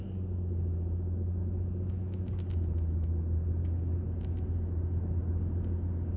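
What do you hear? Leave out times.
A car driving, heard from inside: a steady low engine and road rumble.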